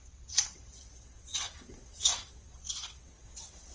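A mouthful of corn cracker being chewed: about six short, crisp crunches, one every half to three-quarters of a second.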